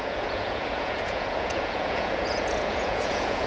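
A freight train hauled by an LDH diesel-hydraulic locomotive approaching from a distance, its running noise steady and slowly growing louder as it nears.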